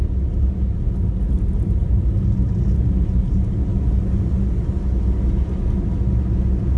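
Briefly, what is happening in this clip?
A car driving at steady speed.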